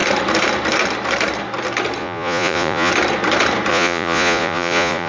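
A shoe-stitching machine running in an even rhythm of about three strokes a second, stopping suddenly near the end and leaving a low workshop hum.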